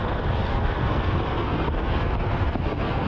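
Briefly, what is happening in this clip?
Onewheel rolling steadily over a gravel desert trail, its tire on the loose surface making a continuous noise, with wind rumbling on the action camera's microphone.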